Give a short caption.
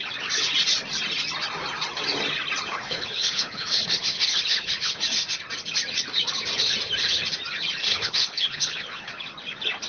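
Many budgerigars chattering and squawking together, a dense stream of quick, high chirps.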